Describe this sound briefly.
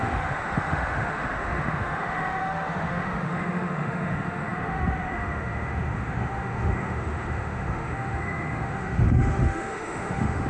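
Massey Ferguson 6170 tractor's diesel engine running as the tractor drives off, with a steady whine over the engine note.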